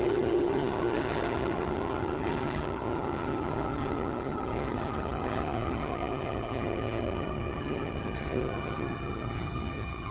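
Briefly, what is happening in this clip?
A Keio Line electric train pulls into an underground subway platform.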